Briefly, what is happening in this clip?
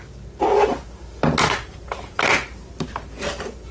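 Plastic and metal makeup cases, a powder box, a foundation stick, a compact and a palette, clacking and knocking as they are picked up off a hard vanity top and set down into a drawer of makeup. The knocks come at irregular moments, each short and sharp.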